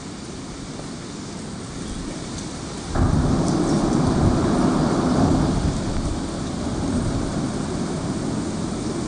Kungsbron, Sollefteå, Under the bridge
Just under the Kungsbron bridge by the river Ångermanälven we could listen to this outdoor room created by the bridge, the rain and the cars passing along over the bridge splices. WLD